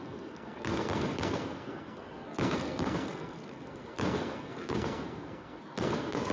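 Fireworks display: aerial shells bursting with about ten sharp bangs, some single and some in quick runs of two or three, each trailing off in echo.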